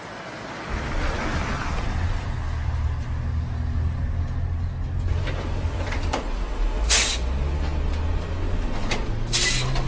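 Semi-truck's diesel engine idling low and steady, starting about half a second in, with two short, sharp air hisses from its brakes, one near the middle and one a few seconds later.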